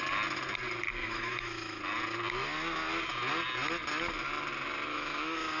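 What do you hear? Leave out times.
Yamaha Banshee quad's twin-cylinder two-stroke engine heard from on board while riding, its pitch rising and falling with the throttle, with scattered sharp knocks.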